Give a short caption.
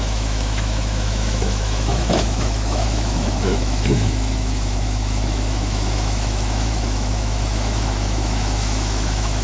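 Excavator's diesel engine running steadily over the rush of water pouring through a breached beaver dam, with a few sharp knocks as the bucket digs into the dam's sticks and mud.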